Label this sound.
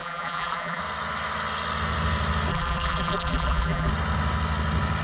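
tractor engine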